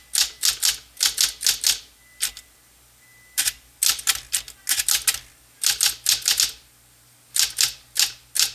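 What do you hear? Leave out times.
Smith-Corona typewriter being typed on.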